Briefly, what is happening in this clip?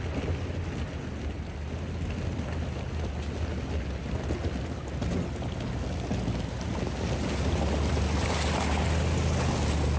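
Range Rover Sport wading through a shallow river, its engine running low under the swish and splash of water churned by its tyres.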